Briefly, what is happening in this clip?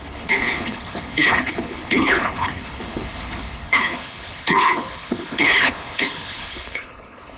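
Metal slotted spatula scraping and stirring cubed pork in a large black wok, the meat sizzling as it fries.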